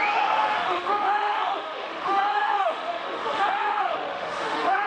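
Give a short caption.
Spectators shouting and cheering on swimmers during a race, with many voices calling out in repeated rising-and-falling shouts over steady crowd noise.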